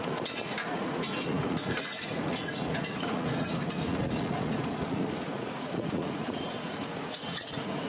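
Scrambled egg rice sizzling on a large flat griddle: a steady frying hiss, with scattered sharp metal clicks and scrapes.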